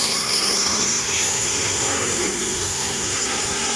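450-size electric RC helicopter spooling up: a motor and gear whine rises in pitch over the first second or so as the rotor comes up to head speed, then holds steady.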